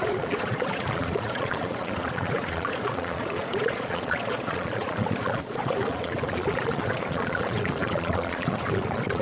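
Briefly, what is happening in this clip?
Water splashing and rushing steadily over a small waterfall.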